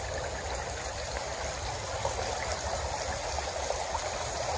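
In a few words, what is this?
creek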